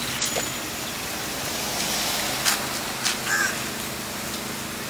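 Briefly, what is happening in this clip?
A few sharp metal clicks and knocks as a food truck's hinged serving hatch is pushed up and propped open, over a steady low engine hum and road traffic.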